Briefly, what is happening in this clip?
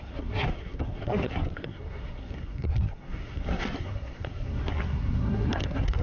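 Wind buffeting the microphone in a low, uneven rumble, with irregular knocks and rubbing from hands handling a spinning reel and fishing rod close to it.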